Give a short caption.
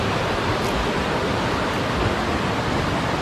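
Water rushing steadily over low rock cascades of a waterfall.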